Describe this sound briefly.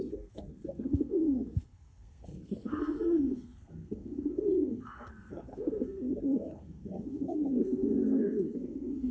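Domestic pigeons cooing over and over.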